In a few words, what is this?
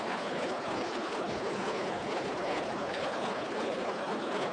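wind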